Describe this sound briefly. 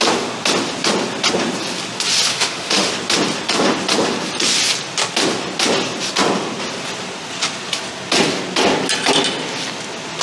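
Irregular knocks and clatter of kitchen work, like a knife or cleaver striking a cutting board over and over.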